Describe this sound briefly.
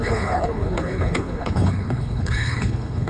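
Knife chopping into a fish on a wooden chopping block, a series of sharp, irregular knocks. Crows caw now and then over it.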